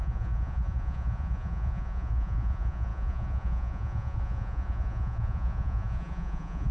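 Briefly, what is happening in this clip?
Wheel loader's diesel engine running steadily, heard from inside the cab.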